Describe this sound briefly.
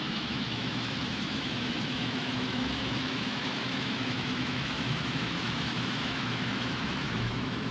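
Model ST44 diesel locomotive pulling a freight train on model track: a steady rush of small wheels running on the rails, with a faint low motor hum under it.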